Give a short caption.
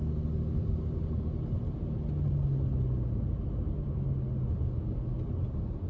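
Steady low rumble of a car driving on a wet road, heard from inside the cabin.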